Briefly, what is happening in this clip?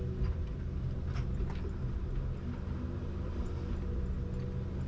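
Komatsu 901 harvester's engine and hydraulics running steadily, heard from inside the cab, with a few sharp cracks as the harvester head pushes through brush and small trees.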